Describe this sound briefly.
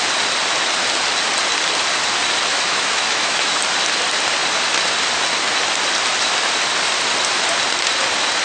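Steady forest ambience: an even hiss like rain on foliage, with a thin, unchanging high tone and scattered faint ticks.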